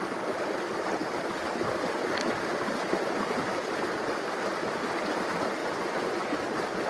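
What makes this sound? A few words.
ambient noise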